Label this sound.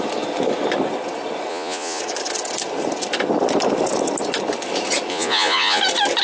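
foam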